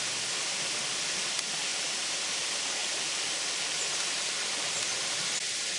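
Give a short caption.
Steady rush of water from a small woodland waterfall and a shallow creek splashing over rocks.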